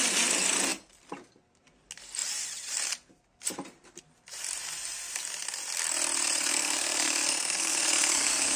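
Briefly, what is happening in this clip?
WAP K21 21 V cordless drill-driver boring into a concrete block with a 10 mm masonry bit, running in long bursts with short pauses between, its motor pitch sagging a little under load. Progress through the concrete is slow, which the owner thinks is down to the bit being very old.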